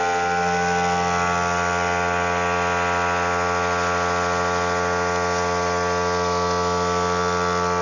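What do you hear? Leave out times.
Vaquform DT2 vacuum former's vacuum pump and fan running with a loud, steady hum.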